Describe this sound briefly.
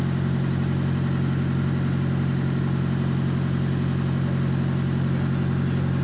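A parked Sysco delivery truck idling.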